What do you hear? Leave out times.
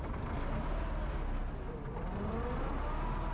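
Universal U650 tractor's diesel engine running steadily with a deep drone.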